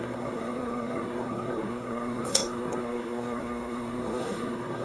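A steady electrical hum made of several steady tones, with a single sharp click about two and a half seconds in.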